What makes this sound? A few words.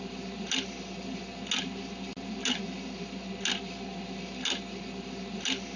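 clock tick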